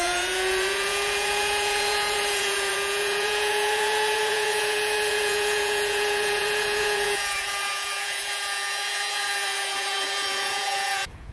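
Compact electric router finishing its spin-up with a rising whine, then running at a steady high pitch as its cutter routes a groove along the edge of a timber frame. The whine cuts off shortly before the end.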